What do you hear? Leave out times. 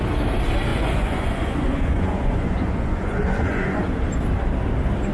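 Steady city-street ambience: a low, even hum of traffic and general urban noise, with no single sound standing out.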